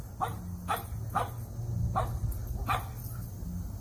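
Dogs barking repeatedly, a short bark about every half second at first, then more spaced out.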